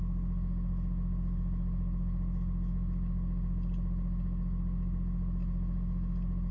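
Box truck's engine idling steadily while it warms up, heard from inside the cab.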